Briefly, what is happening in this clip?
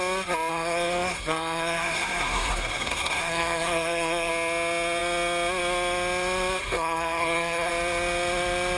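Honda 125cc shifter kart's single-cylinder two-stroke engine at full racing revs.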